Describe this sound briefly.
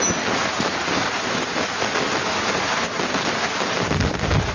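Heavy rain falling steadily, a dense even hiss.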